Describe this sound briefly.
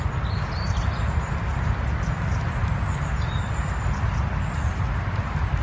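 Wind buffeting the microphone as a steady low rumble, with faint short bird chirps high above it coming and going.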